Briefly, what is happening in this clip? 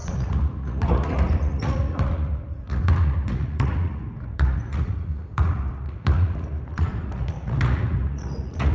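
A basketball dribbled on a wooden gym floor during one-on-one play.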